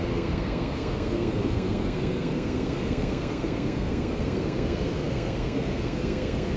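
Steady, even rushing noise with no distinct events, of the kind made by wind or running water.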